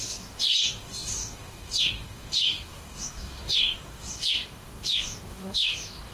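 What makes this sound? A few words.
house sparrow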